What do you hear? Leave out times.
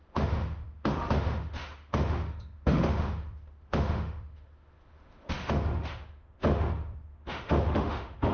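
AR-style rifle firing single shots indoors, about twenty at uneven intervals, some in quick pairs, each crack ringing off in the hard-walled range.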